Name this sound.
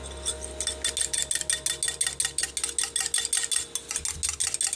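utensil and bowl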